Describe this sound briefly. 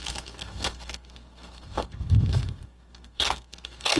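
Bubble wrap and plastic packing being pulled open and torn off a graphics card.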